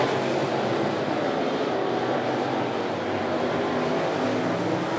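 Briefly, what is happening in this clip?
A pack of dirt-track race car engines running at speed around the oval.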